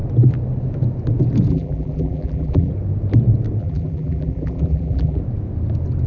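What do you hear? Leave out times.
Water washing against a kayak's hull at sea, a steady low rumble, with scattered small clicks from handling the fishing rod and tackle.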